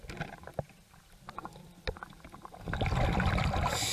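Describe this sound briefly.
Scuba diver breathing through a regulator underwater.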